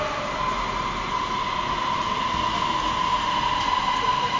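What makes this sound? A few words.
metro train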